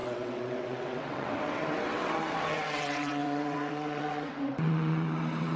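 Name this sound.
car engine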